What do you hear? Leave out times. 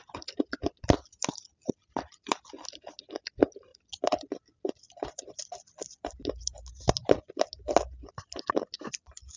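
A person crunching and chewing dry clay chunks close to a clip-on microphone.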